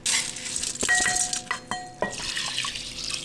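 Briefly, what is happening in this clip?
Kitchen work: water running from a tap in short spells, and glassware and dishes clinking.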